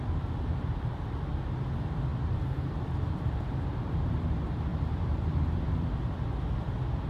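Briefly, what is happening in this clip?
Steady low road and engine rumble from inside a moving car's cabin, driving through a highway tunnel.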